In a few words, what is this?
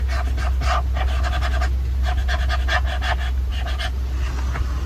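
paintbrush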